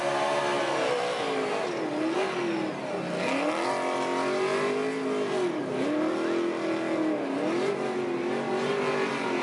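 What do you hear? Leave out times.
NASCAR stock car's V8 engine revving hard through a burnout, with the tyres spinning on the pavement. The engine pitch swells and drops again and again.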